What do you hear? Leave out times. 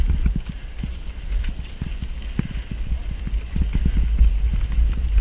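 Mountain bike rolling over a bumpy dirt forest track.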